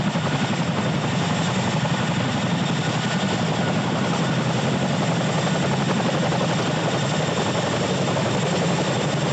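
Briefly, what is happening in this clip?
Boeing CH-47F Chinook tandem-rotor helicopter hovering low over water: loud, steady rotor and engine noise with a thin high turbine whine.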